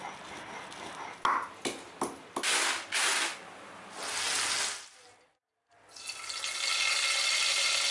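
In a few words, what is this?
frying oil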